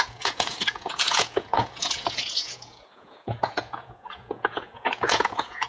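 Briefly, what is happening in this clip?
Trading cards and their packaging being handled up close: irregular sharp clicks and taps mixed with short scratchy slides and rustles, coming in clusters with brief pauses between them.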